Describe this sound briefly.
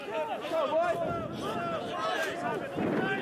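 Indistinct shouting and calling from several men's voices, overlapping and with no clear words.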